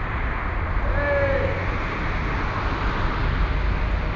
Schwanthalerstraße, Munich 德國 - walking in the Street
Walking the streets late at night, Traffic Sound